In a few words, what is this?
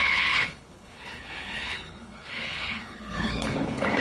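parrot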